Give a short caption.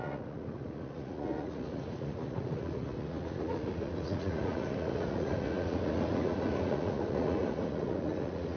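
Freight train's covered hoppers and tank cars rolling past close by, wheels clattering steadily over the rail joints.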